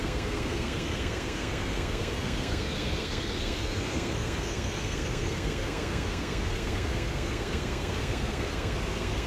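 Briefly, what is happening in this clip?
Waterfall pouring into a pool: a steady rush of falling water.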